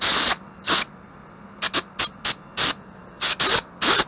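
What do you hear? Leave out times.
Compressed-air blow gun blasting dust out of a moving-head stage light's housing, in repeated bursts of hiss.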